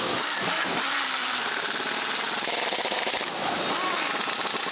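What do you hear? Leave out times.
Assembly-line noise: hand-held pneumatic tools rattling in short runs as bolts are driven, over a continuous factory din.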